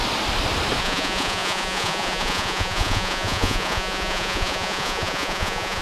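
Steady outdoor wind and surf noise: waves breaking on a stony beach, with wind buffeting the microphone in uneven low rumbles.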